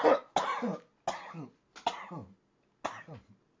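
A man's coughing fit: about five short, harsh coughs with gaps between them, the first the loudest and the later ones fainter.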